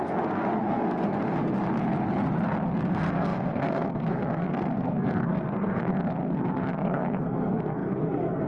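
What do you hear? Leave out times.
Boeing B-1B Lancer's four General Electric F101 afterburning turbofans running in afterburner as the bomber climbs out after takeoff: a loud, steady jet rumble.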